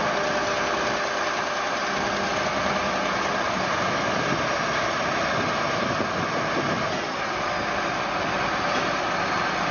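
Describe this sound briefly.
Volvo G730 VHP motor grader's diesel engine idling steadily.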